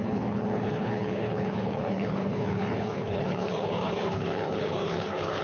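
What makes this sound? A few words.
motorboat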